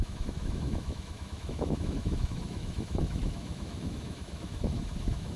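A wooden tour boat's engine running underway with an uneven low rumble. A few louder thumps come through about 2, 3 and 5 seconds in.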